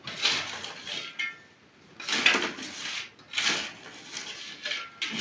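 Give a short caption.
Plates and pots being handled and set down on a shelf unit: irregular clinks, knocks and clatter of kitchenware, with a few brief ringing notes.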